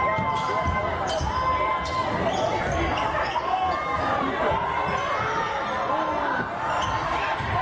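Basketball game on a hardwood gym court: the ball bouncing on the floor amid voices, echoing in the gymnasium.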